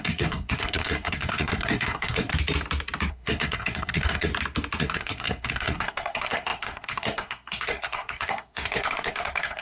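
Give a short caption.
Fast continuous typing on a mechanical keyboard, its key clicks running dense and even, first on a bare wooden desk and later on a folded moving blanket.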